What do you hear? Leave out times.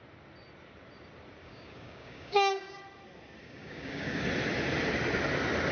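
A freight train approaches.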